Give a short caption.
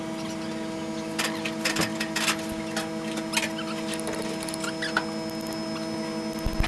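Long-handled wrench tightening the cylinder head bolts on a Mercedes OM501 diesel engine.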